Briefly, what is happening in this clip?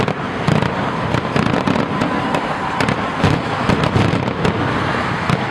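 Fireworks display, aerial shells bursting in rapid succession: a dense, continuous barrage of bangs and crackling.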